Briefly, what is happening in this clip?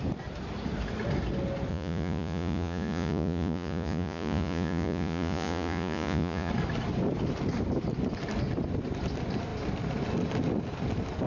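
Wind rushing over the microphone of a camera riding on a moving bicycle, a steady low rushing noise mixed with the rolling of the bike.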